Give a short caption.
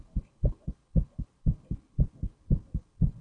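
A man's heartbeat recorded close up: a steady, regular lub-dub of low thuds in pairs.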